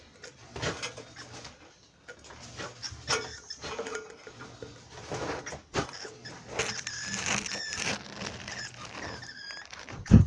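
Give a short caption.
A rodent caught in a perforated sheet-metal cage trap moving about inside it, giving irregular clattering, knocking and scraping on the metal.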